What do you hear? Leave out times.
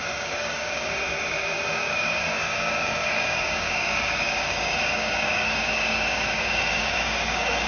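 Ignition test rig's drive motor spinning up to about 3,500 rpm.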